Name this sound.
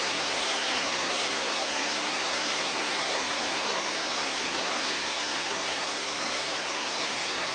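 rain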